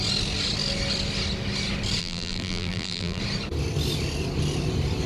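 Birds chirping and squawking in the background over a low rumble, with a brief break in the sound a little past halfway.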